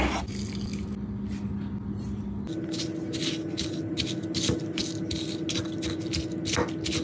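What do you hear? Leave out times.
Kitchen food-prep sounds over a steady low hum: a cleaver cutting through watermelon on a wooden cutting board, a wooden muddler knocking and crushing watermelon in a glass bowl, and lime and ice going into a drinking glass.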